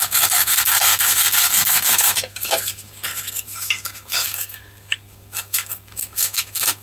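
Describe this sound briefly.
Hand sanding with a small piece of sandpaper worked in quick short strokes inside a slot cut in a model glider wing, roughing it out to take the spar.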